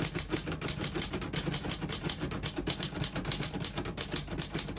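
1941 Corona Comet De Luxe manual portable typewriter being typed on steadily, its type bars striking the paper in a quick, irregular clatter of about seven keystrokes a second.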